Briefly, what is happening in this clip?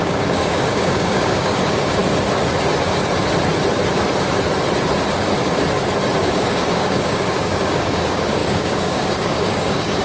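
Steady loud rushing noise with a low rumble beneath it, unbroken throughout.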